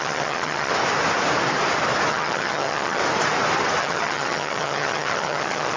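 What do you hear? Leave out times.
Steady rain-like noise, an even hiss that holds the same level throughout: the masking sound track of a subliminal recording.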